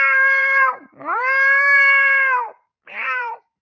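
A man imitating a cat, meowing in a high voice: three drawn-out 'meow' calls, the last one shorter, stopping about three and a half seconds in.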